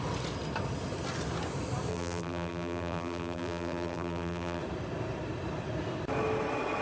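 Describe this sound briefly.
Steady roadside traffic noise with a low rumble and background voices.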